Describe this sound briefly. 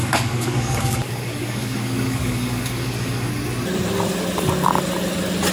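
Paper sandwich wrapper rustling and crinkling as it is folded, with a few sharp clicks, over a low steady background.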